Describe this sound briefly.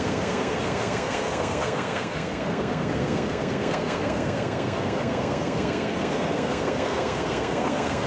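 Freight cars of a mixed freight train, mostly covered hoppers, rolling past close by: a steady, loud rumble of steel wheels on rail, with faint repeated clicks as the wheels pass over the rail joints.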